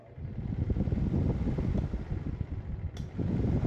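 3D Turbo Power electric stand fan running on its newly installed capacitor. Its airflow hits the microphone as a loud, rough low rumble that starts about half a second in. A single sharp click comes a little after three seconds.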